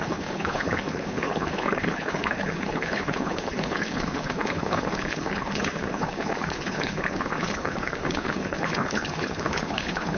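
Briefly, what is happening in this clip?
Pan of aged kimchi in anchovy stock at a rolling boil, a steady bubbling throughout.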